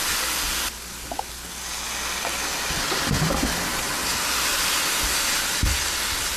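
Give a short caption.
Chopped apples sizzling in a frying pan as they are stir-fried to cook off their moisture, with a spatula tapping and scraping the pan now and then.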